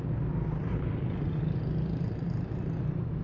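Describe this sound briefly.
Street traffic: motorcycles passing close by, with a steady low rumble throughout.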